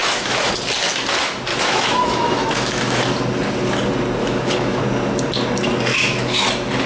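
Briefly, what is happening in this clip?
Crunchy snacks being chewed and handled close to the microphone: a dense, irregular run of sharp crunches and crackles over a steady low hum.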